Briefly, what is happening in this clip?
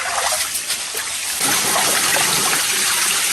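A shallow stream trickles while hands slosh and splash in the water at irregular intervals, gathering snails.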